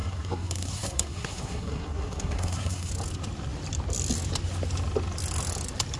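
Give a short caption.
Small boat's outboard motor idling with a steady low hum, with scattered light clicks and knocks.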